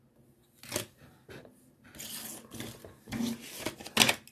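Foil cosmetic sample sachets and sample cards crinkling and rustling as they are handled and set down on a table. The crackles come in a run of sharp bursts, loudest about a second in and just before the end.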